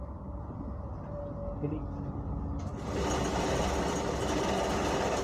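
A sewing machine running a seam through cloth: a short burst at the very start, then one steady run of stitching from about two and a half seconds in that stops abruptly near the end.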